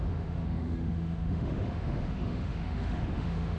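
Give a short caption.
Motor boats on a canal running beneath the bridge, a steady low engine hum with water wash, and wind buffeting the microphone.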